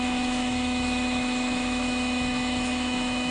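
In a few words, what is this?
hydraulic press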